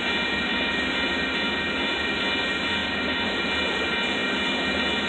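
Covered hopper cars of a freight train rolling past on the main line: a steady rumble of steel wheels on rail, with constant high-pitched tones over it.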